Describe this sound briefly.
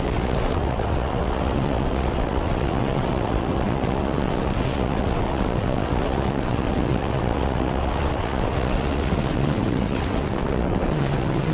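Freefall wind rushing over a skydiver's camera microphone.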